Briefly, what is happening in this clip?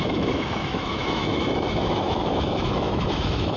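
Electric skateboard rolling on pavement, with heavy wind rush on the camera microphone and a thin steady high whine.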